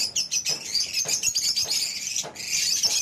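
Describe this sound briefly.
A flock of caged lovebirds, Fischer's and peach-faced, chattering together: a dense, shrill stream of overlapping chirps with only a few brief lulls.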